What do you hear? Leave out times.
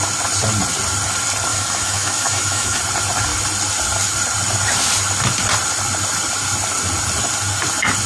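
Noodle broth simmering in a wide pan, a faint steady bubbling.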